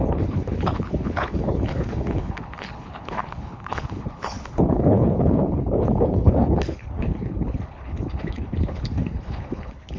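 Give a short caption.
Wind buffeting the microphone.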